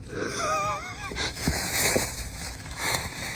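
Plywood creaking against a tree trunk as the sheet is pulled, stuck where the tree has grown into it. It gives one wavering squeak of about a second, followed by faint scraping.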